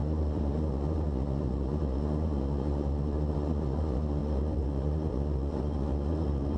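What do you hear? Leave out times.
Steady cabin noise of a Bombardier CRJ-900 jet in flight, heard from inside the cabin.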